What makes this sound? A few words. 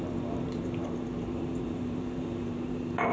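pouring liquid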